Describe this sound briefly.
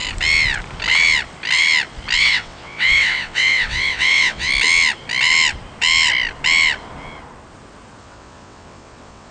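Silver gull calling.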